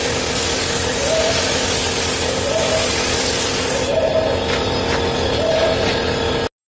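Gravity-feed paint spray gun hissing steadily as compressed air atomises paint onto a truck tailgate, over a faint steady hum; the sound cuts off abruptly near the end.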